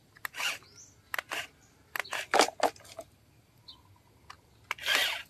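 Plastic toy excavator clicking and scraping as it shifts off a toy truck's trailer onto gravel: irregular sharp clicks and short scrapes, with a longer scrape near the end.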